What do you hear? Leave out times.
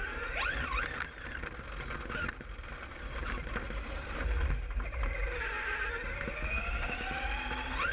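Traxxas Stampede RC monster truck driven hard over gravel, heard from a camera mounted on its front. The motor's whine rises in pitch several times as it speeds up, over a steady rumble of tyres on gravel, with many knocks from bumps.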